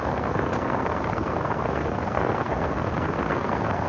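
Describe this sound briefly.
Fan of a 1960s Westinghouse Custom Mobilaire 5000 window air conditioner running on high, fan only, the compressor not cutting in with the thermostat turned all the way down.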